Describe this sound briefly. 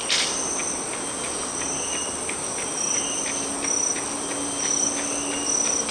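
Tropical forest insects calling.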